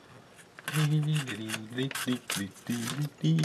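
Cardboard packaging card being torn open by hand: repeated short rasping tears starting about half a second in.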